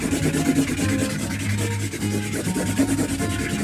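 A felt-tip marker scribbling back and forth across paper, a steady rubbing scratch as a page is coloured in strips.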